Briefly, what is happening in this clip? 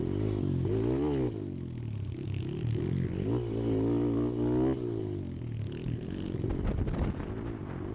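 Mini dirt bike engine ridden off-road, revving up and falling back again and again as the throttle is opened and closed.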